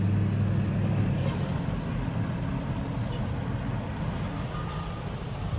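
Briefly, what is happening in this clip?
Diesel semi-truck engines running and pulling through an intersection among passing road traffic.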